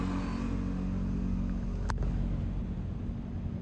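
Geprc Cinelog35 cinewhoop drone's motors spinning at idle while the drone is still on the ground, giving a steady hum, with one sharp click a little over one and a half seconds in.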